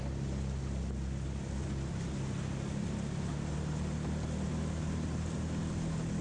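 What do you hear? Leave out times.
Small boat's outboard motor running under way.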